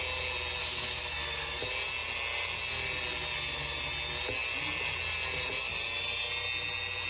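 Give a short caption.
Dremel rotary tool spinning a polishing wheel against a model-train motor's commutator, its whine wavering up and down in pitch as the wheel is pressed on and eased off, with a few light ticks.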